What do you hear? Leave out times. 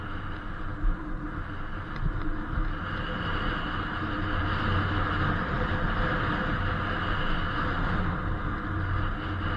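Wind rushing over the camera microphone and tyre noise while riding an Inmotion V8 electric unicycle at street speed, with a faint steady high whine.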